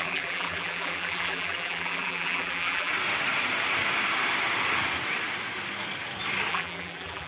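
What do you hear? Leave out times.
Universal 640 DTC tractor's four-cylinder diesel engine working under load as it pulls a two-furrow reversible plough.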